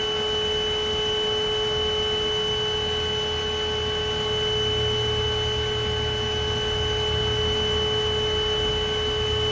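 A steady hum made of unwavering tones, one in the middle range and a stronger high one, unchanged throughout.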